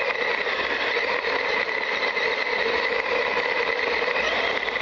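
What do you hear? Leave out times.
Traxxas UDR RC truck driving over gravel and dirt, heard from a camera mounted on the truck.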